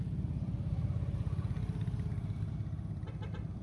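Motorcycle engine running close by with a fast low pulsing, amid passing street traffic.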